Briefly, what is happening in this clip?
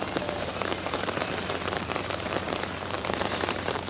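Steady rain falling, with many individual drops ticking close to the microphone.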